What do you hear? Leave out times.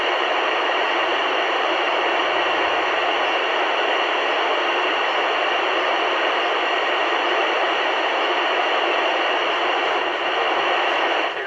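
FM receiver static from a Yupiteru multi-band receiver on the ISS downlink frequency, 145.800 MHz.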